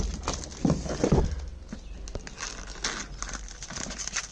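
A blade cutting open a parcel's wrapping, with two sharp knocks about a second in followed by irregular scraping and crinkling of the packaging.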